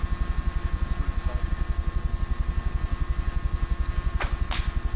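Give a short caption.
Steady electrical hum and buzz on a VHS camcorder's sound track, with a few sharp clicks at intervals.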